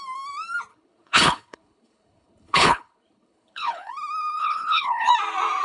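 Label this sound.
dog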